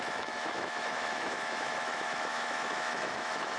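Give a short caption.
Vespa PX scooter's two-stroke single-cylinder engine running steadily under way.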